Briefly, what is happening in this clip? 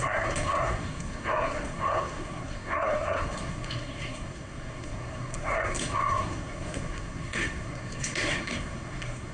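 Metal ladle scooping chicken curry from a metal wok into a ceramic bowl: a few soft clinks and scrapes with sauce dripping, over a low steady hum.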